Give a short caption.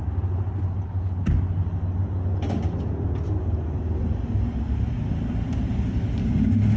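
Ford Super Duty pickup's engine running as it pulls a heavily loaded gooseneck trailer of firewood forward.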